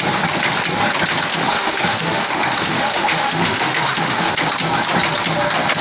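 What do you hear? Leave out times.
Nut-making machinery running steadily: a dense, fast mechanical clatter over a steady hum, with no let-up, from wire-fed nut-forming machines on a factory floor.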